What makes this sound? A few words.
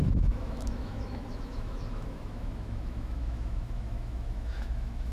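handling noise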